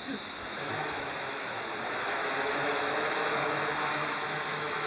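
Small radio-controlled quadcopter's electric motors and propellers whirring steadily, with a low hum joining about a second in and the whir growing a little louder.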